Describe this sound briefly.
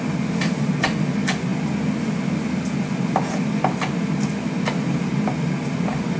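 Chef's knife chopping small chillies on a wooden chopping board: about a dozen irregular knife taps, over a steady low hum.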